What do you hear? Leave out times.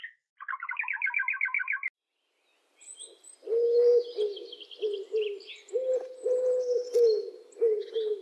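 An oriental magpie-robin sings a few short whistled phrases and a trill.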